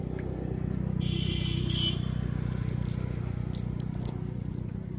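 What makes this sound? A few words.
engine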